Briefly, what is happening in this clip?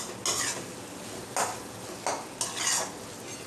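A steel spoon scraping and knocking against a metal kadai as grated paneer bhurji is stirred and fried in oil, over a faint steady sizzle.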